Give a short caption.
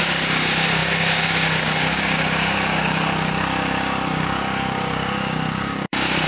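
Small gasoline lawnmower engine running steadily.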